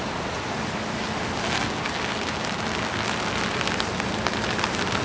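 Steady rain falling, with many separate drops ticking sharply on an umbrella overhead.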